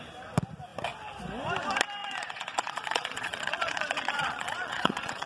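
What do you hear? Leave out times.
Referee's whistle blowing one long blast for a football penalty kick, with a shout over it.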